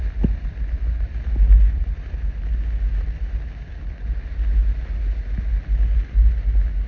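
Uneven low rumble of wind buffeting the microphone over a steady, faint fizzing hiss from several hand sparklers burning, with a few faint crackles.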